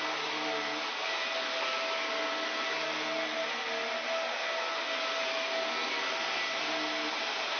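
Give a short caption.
Dyson DC24 Multi Floor upright vacuum cleaner running with a steady motor whine as it is pushed over a wood floor.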